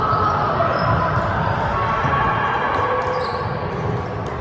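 Echoing ambience of a busy multi-court volleyball gym: overlapping players' voices, sneakers squeaking now and then on the hardwood floor, and volleyballs being struck.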